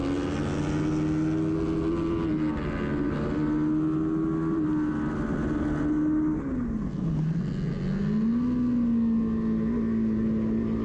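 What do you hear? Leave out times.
Kawasaki Ninja 400 parallel-twin engine at full race pace, heard from onboard over wind rush.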